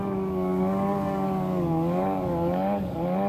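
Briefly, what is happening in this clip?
Motorcycle engine running steadily at high revs, its pitch wavering up and down a little with the throttle, over a rushing road noise.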